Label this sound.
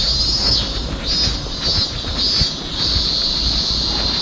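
cicada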